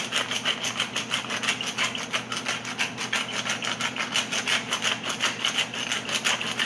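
Wooden pepper mill grinding black peppercorns, twisted back and forth in a rapid, even run of clicks.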